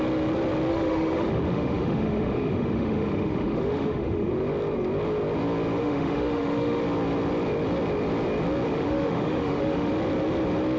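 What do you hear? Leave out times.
Dirt late model race car's V8 engine at racing speed, heard from inside the cockpit.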